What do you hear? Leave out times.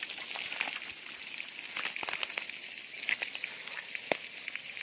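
Water spraying under pressure out of a leaking gravity-fed water supply pipe, a steady hiss with scattered crackles as the spray hits the ground and leaves. The leak is the fault behind the village's failing water supply.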